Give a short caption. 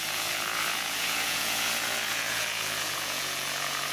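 Motor glider's piston engine and propeller running steadily while the aircraft taxis on the ground.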